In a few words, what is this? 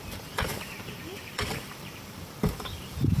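knocks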